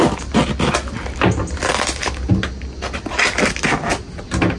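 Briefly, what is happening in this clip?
Packing wrap crinkling and tearing as wrapped succulent plants are unwrapped by hand.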